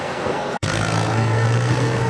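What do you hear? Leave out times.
Antique farm tractor engine running at a steady speed, a loud low drone that holds its pitch apart from two brief dips.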